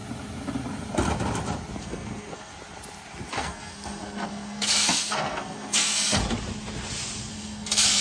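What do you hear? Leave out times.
Mercedes Econic refuse truck with a Faun Variopress body: a steady hum as the body's hydraulics run, with several short air hisses.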